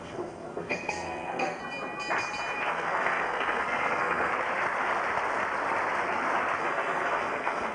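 Boxing ring bell rung about three times, signalling the end of the round, followed by applause and crowd noise from the hall.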